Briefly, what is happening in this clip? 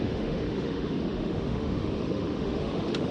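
Ocean surf breaking and washing up a sandy beach, a steady rush of waves, with wind buffeting the microphone.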